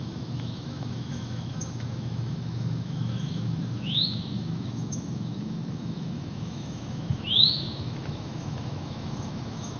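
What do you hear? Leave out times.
Evening insects shrilling steadily at a high pitch, with faint regular ticking.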